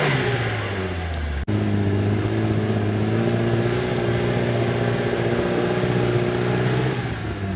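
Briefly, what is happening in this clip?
Lada Niva engine held at high revs under load on a steep climb.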